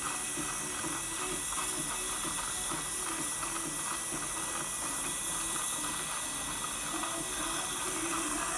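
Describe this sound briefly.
Dental saliva ejector suction running steadily, with a continuous hiss and a fine crackling gurgle as it draws saliva and air from the mouth. A faint steady high tone is heard throughout.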